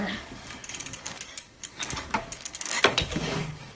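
Mountain bike's rear freewheel ratcheting in quick clicks as the bike rolls, with a few louder knocks from the bike, the loudest about three seconds in.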